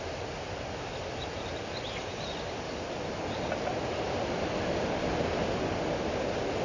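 Outdoor ambience: a steady low rumbling noise that grows slightly louder, with a few faint, brief high bird chirps about one and a half and three and a half seconds in.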